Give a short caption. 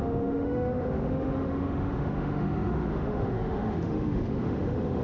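BMW 335i's N54 twin-turbo inline-six accelerating hard under load, heard from inside the cabin, its engine note climbing steadily in pitch.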